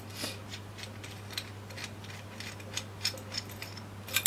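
Light metallic clicks and rattles of a steel A/C compressor clutch puller being handled, its threaded screw turned by hand, with a brief louder cluster of clicks about four seconds in.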